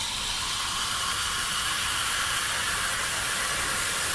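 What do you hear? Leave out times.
Carbonated drink fizzing.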